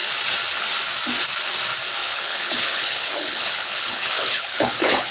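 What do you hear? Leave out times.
Nethili dry fish in a thick onion-tomato masala sizzling steadily in a pan on low heat as the masala cooks down. A wooden spatula stirs and scrapes through it now and then.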